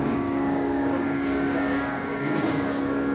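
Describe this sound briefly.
A sustained instrumental drone: one low note held steadily with many overtones and no break or change in pitch.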